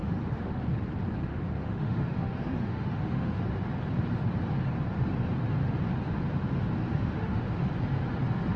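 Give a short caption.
Steady road and engine noise inside the cabin of a car driving at speed on an asphalt road, a deep, even rumble of tyres and engine.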